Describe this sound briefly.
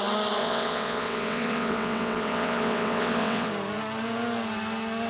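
Small quadcopter drone (DJI Mini 3 Pro) with its propellers spinning while it is held in the hand.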